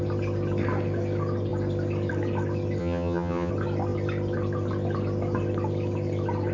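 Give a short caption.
Aquarium water trickling and dripping in many small splashes over a steady low electric hum from the tank's running pump.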